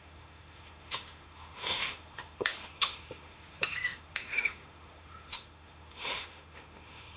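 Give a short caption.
Close-up eating sounds: a metal spoon scraping and clinking in a small ceramic bowl, with mouth smacks and chewing between spoonfuls.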